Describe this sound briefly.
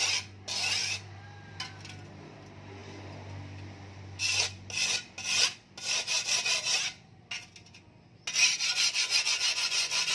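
Flat hand file rasping along the edge of a steel shovel blade, sharpening it stroke after stroke.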